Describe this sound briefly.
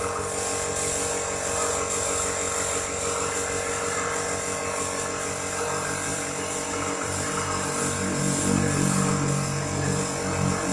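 Small electric air compressor running with a steady, faint hum, feeding a paint spray gun.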